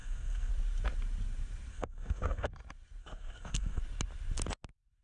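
Steady low rumble aboard an outrigger fishing boat, with a run of sharp knocks and clatters of gear on the wooden deck. The sound drops away almost completely about five seconds in.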